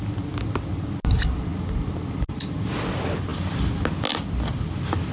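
Scissors snipping into the cardboard backing of a plastic blister pack: scattered small clicks and crunches, with one sharp, loud cut about four seconds in.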